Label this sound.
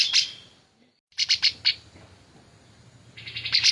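bulbul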